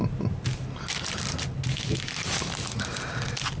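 Fly-tying material being handled off-camera: crinkling and rustling in short irregular bursts, with a few light clicks.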